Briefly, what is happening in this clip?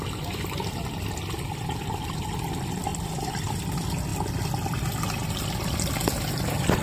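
Water trickling and splashing as a mass of small fish thrash in a shallow pool of water inside a fine mesh net, growing gradually louder.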